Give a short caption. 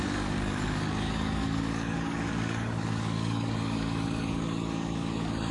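Diesel tractor engines working hard under load as a Massey Ferguson 241 tows a stuck New Holland tractor free. The engine note shifts a couple of times.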